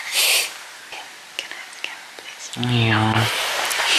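Soft whispering with a few faint clicks, and a brief low-pitched hum of a voice about three seconds in.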